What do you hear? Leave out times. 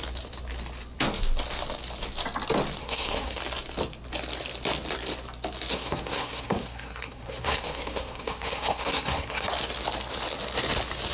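Plastic wrapping and a plastic bag around a new mini keyboard controller crinkling and rustling as they are handled. The crackles come irregularly, with a few sharper clicks among them.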